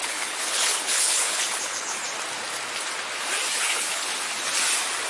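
Tent canvas rustling and flapping as the fabric window panel of a tarp-screen tent is rolled up, over a steady outdoor hiss that swells and fades.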